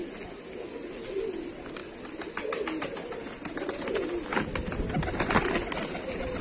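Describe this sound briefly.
A flock of domestic fighting pigeons cooing continuously while pecking at grape seeds on concrete, with many small pecking clicks.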